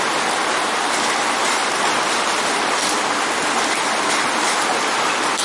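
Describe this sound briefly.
Steady rain falling, a continuous hiss with many small irregular drop ticks.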